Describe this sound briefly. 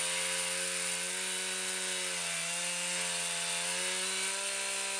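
Stihl 461 chainsaw, a single-cylinder two-stroke, running at full throttle while making the felling back cut through a standing tree.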